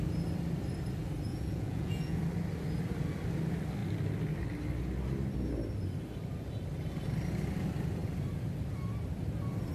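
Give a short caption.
Slow, congested city traffic heard from a motorcycle in the thick of it: a steady low rumble of idling and crawling engines. Faint short high tones come now and then.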